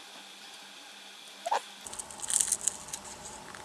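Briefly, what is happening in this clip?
A tool prying an iPhone 4's battery up off its double-sided adhesive tape, with scattered scratchy scrapes and small clicks.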